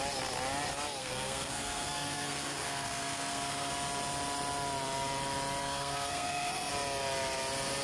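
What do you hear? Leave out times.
Two-stroke chainsaw running under load while ripping lengthwise through a log in a freehand milling cut.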